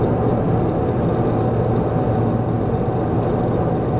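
Steady cockpit drone of a Pilatus PC-12/47 in flight, its single Pratt & Whitney PT6A-67B turboprop and propeller running at constant power, with a low hum under it.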